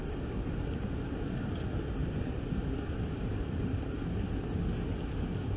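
City street ambience: a steady rumble of road traffic mixed with wind buffeting the microphone.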